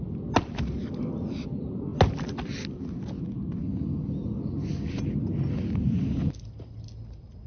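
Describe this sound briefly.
Hatchet chopping a wooden tree branch.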